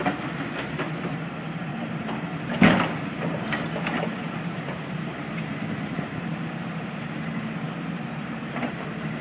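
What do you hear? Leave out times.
A tracked excavator's diesel engine running steadily under load as it climbs onto a flatbed truck.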